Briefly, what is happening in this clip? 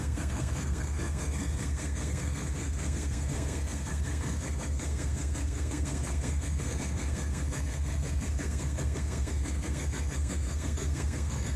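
A boat's engine running steadily as a low drone, with the rush of churning water along the hull.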